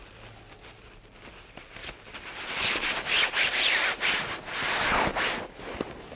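Stuff sack rustling as gear is pushed down into it and the sack is squeezed and handled. The rustle grows loudest in the middle of the stretch and eases off near the end.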